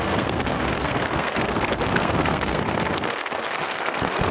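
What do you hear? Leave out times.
Steady wind rush and road noise from a moving motorcycle, heard through a bike-mounted camera's microphone.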